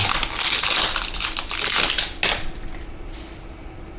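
Foil wrapper of a trading-card pack crinkling as it is torn open by hand, with a dense crackle for the first two seconds or so, then fading to light rustling as the cards are drawn out.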